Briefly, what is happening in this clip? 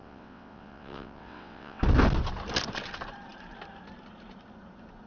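Car crash heard through a dashcam.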